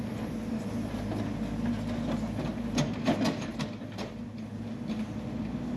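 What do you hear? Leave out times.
Hidromek backhoe loader's diesel engine running steadily under load while the backhoe digs, with frequent short knocks and scrapes from the bucket working through soil and stones.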